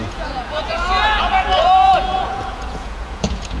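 Men's voices calling out across a football pitch, with one long shout about a second in, over a steady low rumble; a single sharp knock comes a little before the end.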